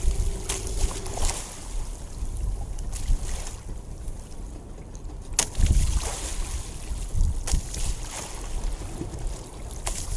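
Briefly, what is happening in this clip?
Wind buffeting the microphone and choppy sea slapping against a small open boat's hull, with a few sharp knocks and splashes.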